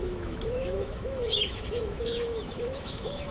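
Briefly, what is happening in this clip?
A flock of house sparrows chirping busily and continuously.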